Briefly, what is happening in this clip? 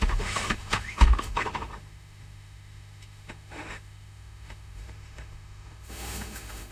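Cleaning liquid sprayed onto car carpet from a Kärcher spray extractor.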